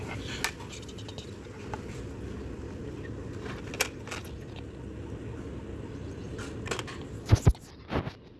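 Kitchen knife clicking and scraping against a wooden board as it cuts rolled dough into strips. Scattered light clicks and two sharp knocks close together near the end sound over a steady low hum.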